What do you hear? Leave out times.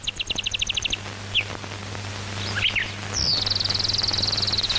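Birds calling.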